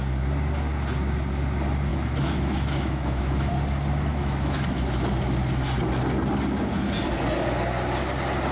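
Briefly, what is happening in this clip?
Caterpillar 816 padfoot soil compactor's diesel engine running steadily.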